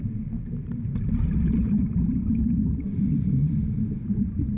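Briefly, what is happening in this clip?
Scuba diver's breathing through a regulator, heard underwater: a brief high hiss on each inhale.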